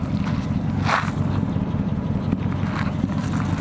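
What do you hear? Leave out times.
1936 Ford pickup's flathead V8 idling steadily, heard close to the undercarriage and the chrome tailpipe of its dual exhaust, a fast even pulsing with no revving.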